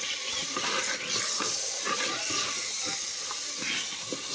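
Wooden spoon stirring thick curry in a clay pot, with irregular knocks and scrapes against the pot over a steady hiss of simmering.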